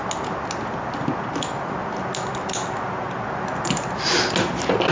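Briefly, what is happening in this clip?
Small light clicks and ticks from a hex driver turning a screw into the spindle of a radio-control car axle.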